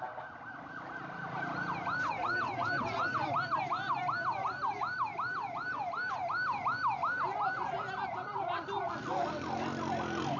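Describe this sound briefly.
Ambulance siren in a fast yelp.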